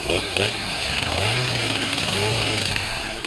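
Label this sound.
chainsaw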